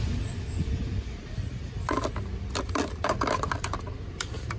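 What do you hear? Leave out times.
Hard plastic toys clicking and clattering against each other.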